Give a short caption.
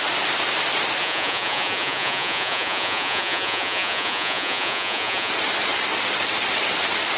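Heavy rain pouring steadily onto river water and moored boats, an even hiss with no let-up.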